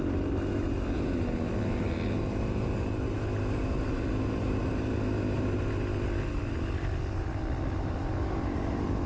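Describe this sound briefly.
Dirt bike engine running while riding, its pitch rising and falling with the throttle several times, over a heavy rumble of wind on the microphone.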